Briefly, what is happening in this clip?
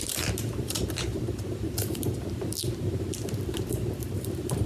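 Thin plastic wrapper on a Mini Brands capsule ball crinkling and clicking as it is peeled off by hand.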